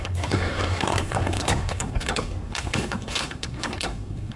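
Aluminium foil tape being wrapped around and pressed onto a metal vent pipe joint, making light, irregular crinkles and clicks.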